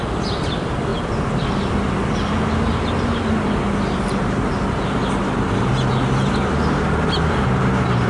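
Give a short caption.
Road traffic.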